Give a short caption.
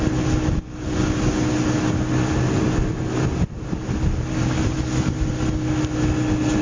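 Motorboat engine running steadily at towing speed, pulling a kneeboarder.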